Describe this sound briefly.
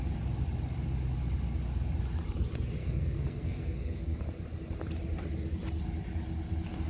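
2015 Chevrolet Silverado 2500HD's 6.0-litre gasoline V8 idling steadily, a low rumble.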